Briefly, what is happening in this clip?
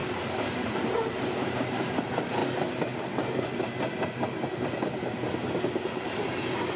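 Loaded coal hopper cars rolling past at speed, their steel wheels clacking over the rail joints in a steady, unbroken rumble.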